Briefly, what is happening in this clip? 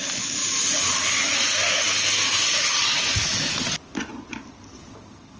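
N-gauge model 103-series electric train running on the track: a steady whir from its motor and wheels on the rails, swelling as it passes close.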